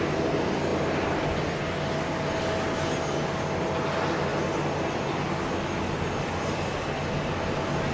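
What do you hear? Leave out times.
Steady machinery noise on an airport apron beside a parked airliner.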